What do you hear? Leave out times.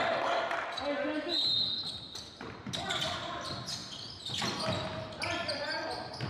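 Basketball game sounds in a gym.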